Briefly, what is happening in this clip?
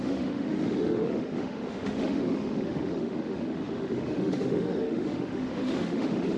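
Avanti West Coast train rolling slowly along the platform: a steady low rumble.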